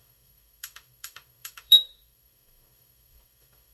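The setting button on a SadoTech RingPoint driveway alert receiver is pressed in a quick run of clicks, then the receiver gives one loud, short, high beep about two seconds in. The receiver's LED goes out, marking its exit from zone pairing mode.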